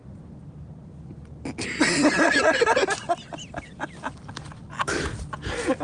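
A man bursting out laughing about one and a half seconds in, in loud breathy fits, with a second burst of laughter near the end.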